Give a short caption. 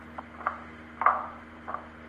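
Slow, cautious footsteps on creaking wooden floorboards.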